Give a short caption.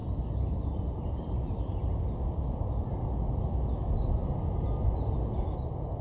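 Steady low outdoor rumble with faint, scattered chirps of distant small birds.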